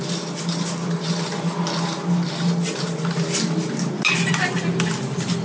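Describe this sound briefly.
Small steel trowel scraping and smoothing wet cement mortar on a concrete countertop, a run of short repeated scrapes, over a steady low hum.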